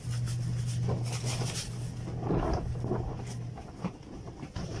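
Soft scraping and rustling of dough rounds being pressed into red granulated sugar in a foam tray, with a few light ticks, over a steady low hum that stops a little before the end.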